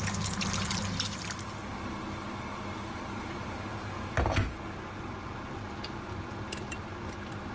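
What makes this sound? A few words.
frying meat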